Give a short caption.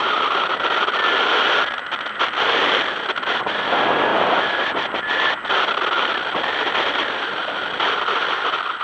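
Wind rushing over the microphone of a camera carried on a paraglider in flight: a steady rushing noise with a few brief dips.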